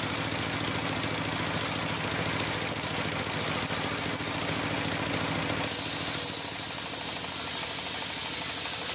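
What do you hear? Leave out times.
Engine-driven circular sawmill blade ripping a log into boards. The drive engine runs steadily underneath, and a bright high hiss from the blade swells and eases in three long stretches.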